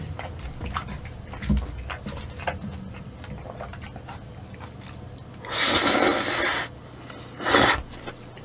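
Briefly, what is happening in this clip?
Close-up eating sounds: wide knife-cut noodles in black bean sauce slurped in loud hissy bursts.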